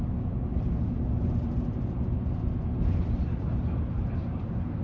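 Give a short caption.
Isuzu Erga city bus's 5.2-litre four-cylinder turbo-diesel running at road speed, heard from inside the cabin: a steady engine drone mixed with tyre and road noise that swells and eases slightly.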